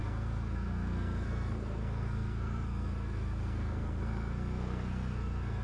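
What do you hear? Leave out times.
ATV engine running steadily at low trail speed, a constant low rumble that stays even throughout.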